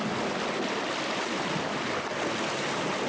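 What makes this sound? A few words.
stream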